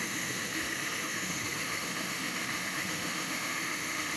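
Lego Technic electric motor running steadily at constant speed, its gears turning a Lego whisk spun fast in a glass of water.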